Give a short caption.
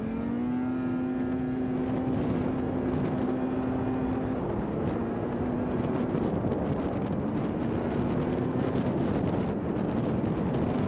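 Snowmobile engine pulling away from a stop and accelerating up a trail, its pitch rising in several climbs before settling into a steady run at speed.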